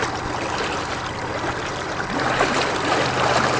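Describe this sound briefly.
Homemade 48-volt Newman-type electric outboard motor running under load, its propeller churning water in a steady rush over a low steady hum.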